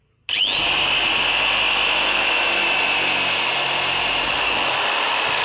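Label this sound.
electric drill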